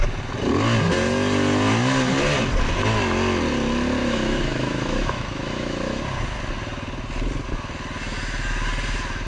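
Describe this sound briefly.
Enduro motorcycle engine revving up and down on a muddy woodland trail.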